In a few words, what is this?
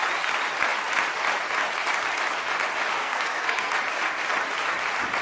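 applause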